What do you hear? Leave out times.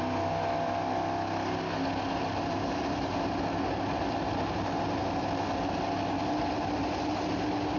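Two drag-radial race cars' LS V8 engines running loudly at the starting line while staged before the launch.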